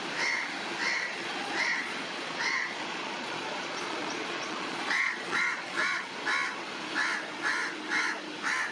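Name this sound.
diesel locomotive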